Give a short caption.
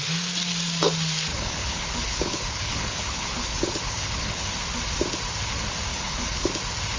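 Chopped tomatoes frying in hot oil with onions and ginger-garlic paste in a wide black kadai.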